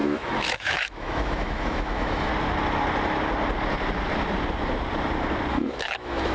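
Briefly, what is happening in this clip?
Dirt bike engine revving up and down again and again under a riding throttle, its pitch repeatedly climbing and dropping. A few sharp knocks cut through.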